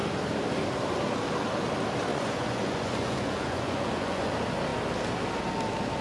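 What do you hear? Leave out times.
Steady outdoor background noise like distant road traffic.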